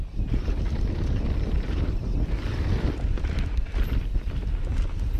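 Wind buffeting the camera microphone on a mountain bike going fast downhill, a steady loud rumble, with tyres rolling over a dirt trail and short rattles and knocks from the bike over bumps.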